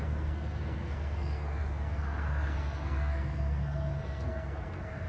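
A vehicle engine idling: a steady low hum.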